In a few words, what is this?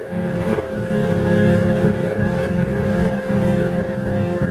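snowmobile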